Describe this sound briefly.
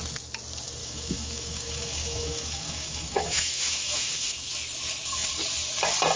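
Sweet corn kernels and bacon lardons sizzling in a hot sauté pan over a gas flame.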